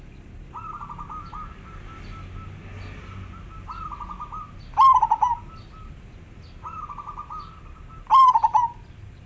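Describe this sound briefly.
Zebra dove (perkutut) cooing in a clear, full voice.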